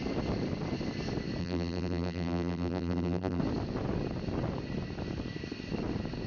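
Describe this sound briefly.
F-4 Phantom jet fighter's twin engines running steadily on the runway: a continuous rumble with a high, even whine over it.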